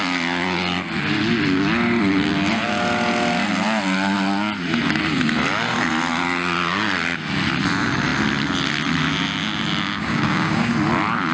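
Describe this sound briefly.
Several MX2 motocross bikes racing, their engines revving up and down as they accelerate and back off, with overlapping rising and falling engine notes.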